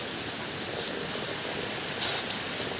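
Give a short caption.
Steady rain falling.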